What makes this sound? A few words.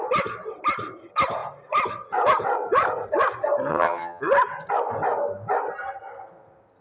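dog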